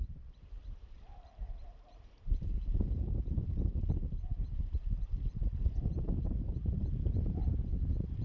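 Wind buffeting the microphone in gusts, with water trickling from a small inflow. Near the end a spinning reel is cranked in fast, bringing in a hooked bass.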